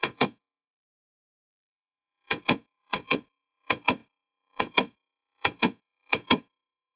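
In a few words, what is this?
computer mouse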